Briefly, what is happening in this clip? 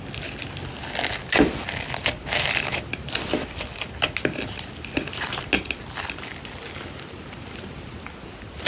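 Hands squishing and stretching glossy slime mixed with sequins and beads.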